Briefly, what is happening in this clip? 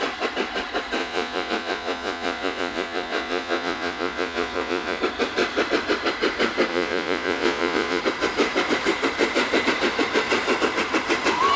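Flying Scotsman, a Gresley A3 three-cylinder steam locomotive, working a train with a steady chuff of exhaust beats and steam hiss.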